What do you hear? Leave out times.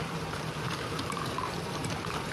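Lego Great Ball Contraption modules running: a dense, steady clatter of small plastic balls rolling and dropping through the Lego mechanisms, with many small ticks from the moving parts.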